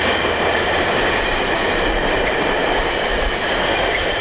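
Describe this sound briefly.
A VIA Rail passenger train passing at speed: stainless-steel coaches rolling by with wheels running on the rails in a steady, loud rush.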